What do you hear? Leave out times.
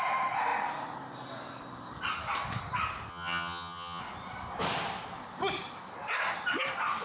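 Dog barking in short, separate barks.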